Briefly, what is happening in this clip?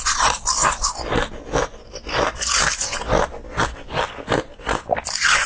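A person biting and chewing coloured shaved ice packed into domes.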